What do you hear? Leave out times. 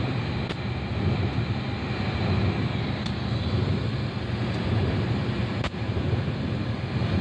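Diesel-electric locomotive idling at a standstill close by, a steady engine hum with the rushing of its cooling fans.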